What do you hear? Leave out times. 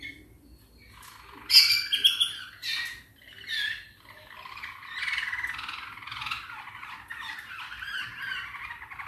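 Small caged pet birds calling.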